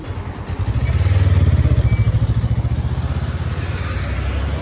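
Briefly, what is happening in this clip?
A motor vehicle's engine passing close by on a street.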